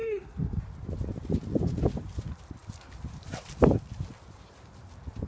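Irregular soft thumps of running footfalls on grass, with one sharp knock about four seconds in. A short voice, the tail of a laugh, is heard at the very start.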